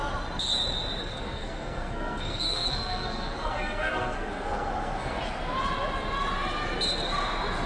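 Echoing wrestling tournament hall full of overlapping voices and shouts, with three short, high whistle blasts from referees: about half a second in, about two and a half seconds in, and near the end.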